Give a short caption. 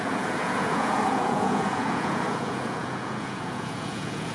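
Motor vehicle and road noise, steady and fairly loud.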